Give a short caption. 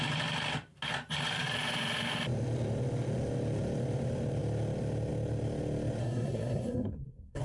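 Reciprocating saw cutting through a PVC vent pipe, its motor and blade running steadily.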